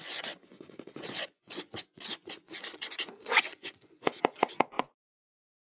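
Pen nib scratching across paper in quick, uneven strokes, like handwriting, ending in a run of about five sharp ticks near the end before it stops.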